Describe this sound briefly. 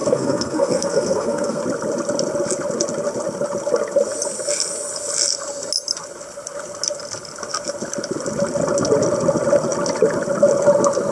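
Underwater sound of scuba divers breathing through their regulators.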